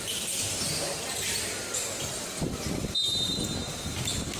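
Basketball game on a hardwood court: a ball bouncing in repeated thumps, with sneakers squeaking and players' and spectators' voices. One short, high squeak about three seconds in.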